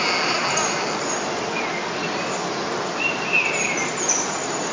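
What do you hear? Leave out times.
Forest ambience.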